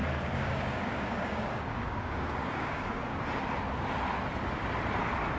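Steady street ambience: the even rush of road traffic from cars on the street.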